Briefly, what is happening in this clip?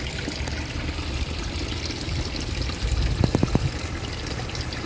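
Hot spring water trickling and pouring steadily.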